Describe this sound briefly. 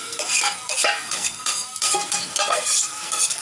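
Cooked instant noodles scraped from a bowl with a spatula into a hot wok of stir-fried carrots and bell pepper: repeated clinks and scrapes of the utensil on bowl and wok, with sizzling as the noodles hit the oil.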